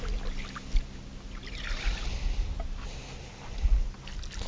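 Water lapping against a fishing boat's hull, over a steady low hum, with one light knock just over half a second in.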